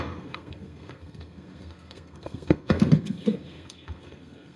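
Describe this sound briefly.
Electric food chopper running in a short pulse, grinding chicken mince.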